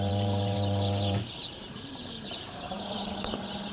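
Small birds chirping in the background, with a steady low machine hum that cuts off suddenly about one and a half seconds in. A single sharp click comes near the end.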